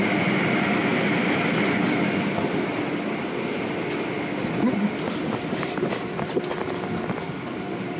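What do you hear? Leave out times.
Automatic tunnel car wash machinery running: cloth-strip brushes and foam applicators working over a car, with a steady mechanical rumble and a faint high whine.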